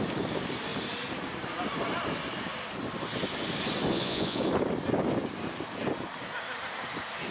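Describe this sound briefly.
Polish 'Slask' class 0-8-0T steam tank locomotive moving slowly.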